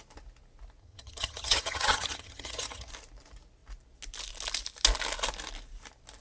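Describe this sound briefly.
Foil trading-card pack wrappers being torn open and crinkled by hand.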